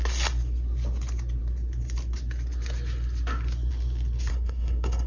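An alcohol wipe packet being torn open and the wipe handled: irregular crinkling and small sharp clicks, the strongest about half a second in, over a steady low hum.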